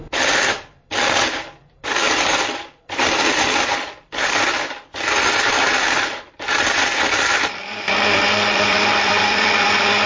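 Orpat 1200-watt mixer grinder grinding whole turmeric pieces in its small stainless steel jar. It is run in seven short pulses and then continuously from about two-thirds of the way through, the pieces rattling in the steel jar as they are ground to powder.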